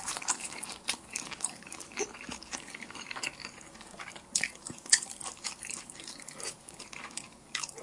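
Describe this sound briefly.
Close-miked eating sounds.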